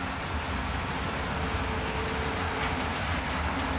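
Model train running along the track at half throttle: a steady running noise with a low hum and faint wavering tones.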